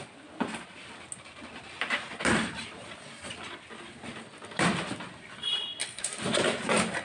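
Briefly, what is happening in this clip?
Plastic shipping wrap crinkling and tearing as a cardboard box is unwrapped and opened.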